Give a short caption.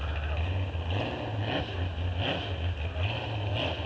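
Vehicle engines running with a steady low rumble.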